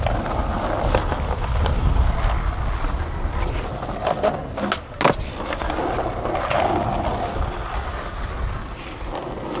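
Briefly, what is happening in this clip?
Skateboard wheels rolling over concrete paving with a steady low rumble, broken by several sharp clacks as the board is popped and lands during flip tricks.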